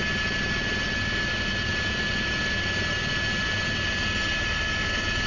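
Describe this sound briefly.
Helicopter engine and rotor running steadily, heard from inside the cockpit, with a steady high whine over the drone.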